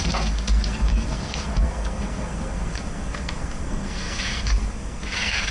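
Light clicks and taps of small metal parts being handled, then two short scraping sounds near the end as an LED backlight strip on its aluminium reflector is slid back into the edge channel of an LCD panel's metal frame.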